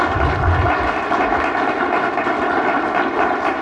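Small audience applauding: steady, dense clapping.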